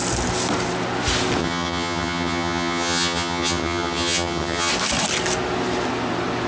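Cardboard box and foam packing sheets being handled and lifted out: soft rustling and scraping, with a sharp knock about half a second in and a louder one about five seconds in, over a steady low hum.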